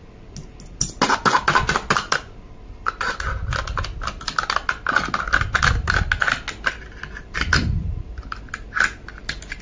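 Wooden toothpick punching a series of holes through the foil seal of a jar of chocolate spread, a fast run of crackly clicks and pops. The punctured foil is then torn and peeled back from the jar's rim with more crackling clicks.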